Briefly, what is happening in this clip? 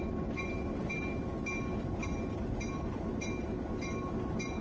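CF7 diesel locomotive's EMD 16-567 engine running, heard from inside the cab as the locomotive moves along yard track.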